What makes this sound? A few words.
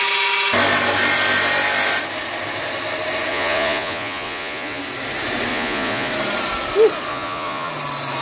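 drop saw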